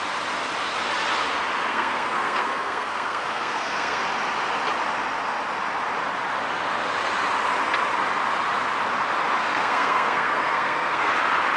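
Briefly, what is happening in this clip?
Road traffic passing close by.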